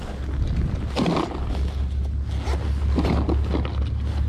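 Short scrapes and rustles from handling a tackle bag and a landed northern pike on grass, the loudest about a second in and a few more near three seconds in, over a steady low rumble.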